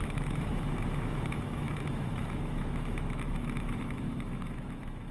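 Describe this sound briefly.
Seat Toledo's tuned 1.9 TDI four-cylinder turbodiesel, fitted with an upgraded turbo and injector nozzles, running flat out near top speed in a steady drone at about 4,300 rpm, with wind noise inside the cabin.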